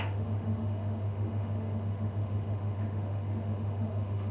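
Walk-in freezer's electric defrost heaters running to melt ice off the evaporator, with the compressor and evaporator fans stopped: a steady low electrical hum with a faint tick about every second and a half.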